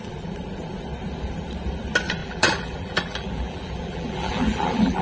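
Oil, margarine and ghee sizzling and bubbling in a non-stick pot with whole spices. A metal spoon stirs it and clinks against the pot about four times in the middle.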